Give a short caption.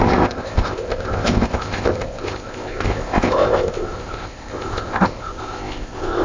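Intense Tazer MX electric mountain bike descending a rough forest trail: tyres rolling and crunching over dirt and rock, with the bike rattling and knocking over bumps throughout.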